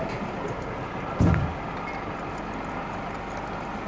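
Fire engine's engine idling steadily, with one sharp, loud thud about one and a half seconds in.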